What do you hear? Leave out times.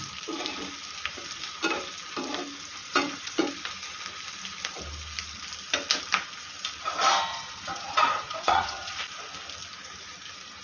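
Onion, capsicum and tomato frying in a non-stick pan on a gas stove: a steady sizzle with many scattered clinks and knocks of metal utensils and a steel lid against the pan.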